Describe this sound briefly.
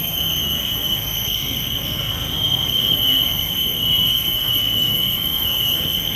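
Insects chirring: a steady, high-pitched drone that holds without a break.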